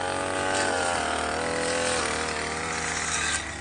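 A small petrol engine running, its pitch rising and falling as it is revved. It drops away about three and a half seconds in.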